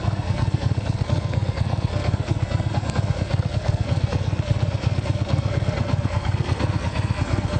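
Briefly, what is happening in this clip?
The air-cooled Twin Cam 110 V-twin of a 2013 Harley-Davidson CVO Road King idling steadily through a Cobra aftermarket exhaust, with no revving.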